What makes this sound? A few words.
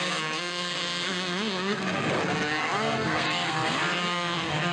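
dirt bike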